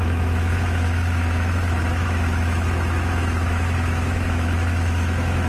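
Tractor engine idling steadily, heard from inside the cab.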